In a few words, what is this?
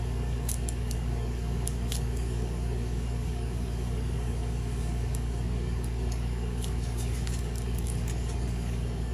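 hum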